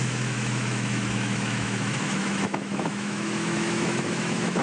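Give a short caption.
A 2013 Subaru WRX, heard from inside the cabin, driving at speed with its turbocharged flat-four and aftermarket catless downpipe and cat-back exhaust droning steadily under road and wind noise.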